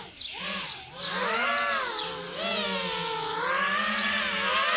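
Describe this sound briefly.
FPV quadcopter's brushless motors whining, the pitch rising and falling again and again as the throttle changes, with a few short drops where the whine nearly stops.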